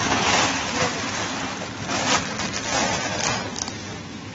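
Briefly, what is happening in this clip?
Woven plastic sack rustling as it is handled and pulled.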